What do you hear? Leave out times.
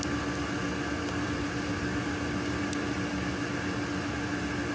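Steady mechanical hum of a running fan-like machine with a constant low tone, and a few faint, scattered clicks.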